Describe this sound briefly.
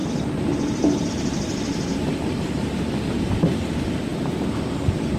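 A metal spoon clicks lightly against a stainless steel pan a few times.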